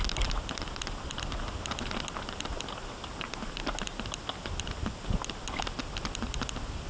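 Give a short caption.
Mountain bike riding over a dirt singletrack: irregular clicks and rattles of chain and frame over bumps, over a low rumble of tyres on the trail.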